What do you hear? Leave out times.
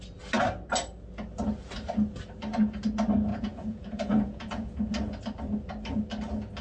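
Irregular metallic clinks and knocks from hands working on a small metal lathe's chuck.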